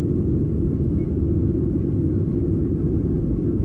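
Steady low rumble of a jet airliner's engines and airflow, heard inside the passenger cabin.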